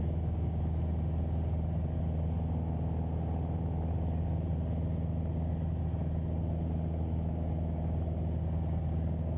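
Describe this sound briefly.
Piper Archer's four-cylinder Lycoming O-360 engine and propeller droning steadily at cruise power, heard inside the cabin.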